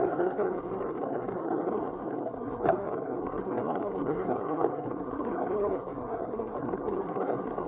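Steady rush of wind and tyre noise on a bike-mounted camera as a road bicycle rides fast on asphalt, with a single sharp click about two and a half seconds in.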